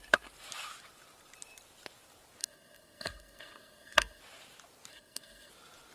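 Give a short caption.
Handling sounds of a home-made wooden frame saw as its cord is wound and twisted tight with a toggle stick: soft cord and cloth rustle with scattered sharp wooden clicks.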